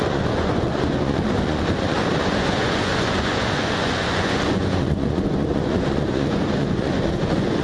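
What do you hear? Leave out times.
Storm wind buffeting the microphone.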